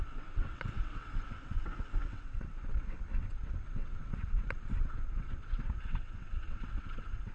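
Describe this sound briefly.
Specialized Stumpjumper mountain bike ridden fast over hard ground, heard from the handlebars.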